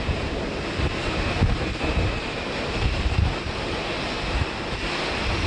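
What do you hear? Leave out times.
Boeing 767 airliner's twin jet engines at taxi power, a faint steady whine under wind buffeting the microphone with a gusty low rumble.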